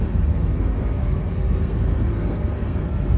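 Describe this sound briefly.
Scania K230UB city bus heard from inside the cabin while moving: a steady low drone from its 9-litre five-cylinder diesel and drivetrain.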